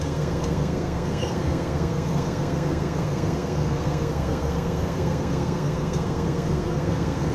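Diesel engine of a Scania Enviro 400 double-decker bus running steadily, heard from inside the passenger saloon as a constant low hum with a hiss above it.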